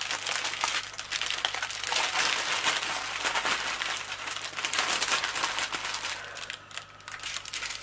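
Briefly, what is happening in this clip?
Small plastic bags of diamond-painting drills and a large clear plastic bag crinkling and crackling steadily as they are handled and packed, with short lulls a few times.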